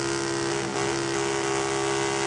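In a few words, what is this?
tractor engine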